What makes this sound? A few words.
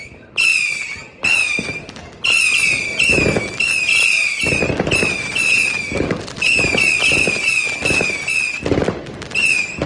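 firework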